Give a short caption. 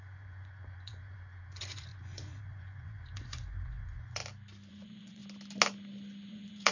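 Plastic game discs clicking as they are dropped into the slots of a plastic four-in-a-row game grid.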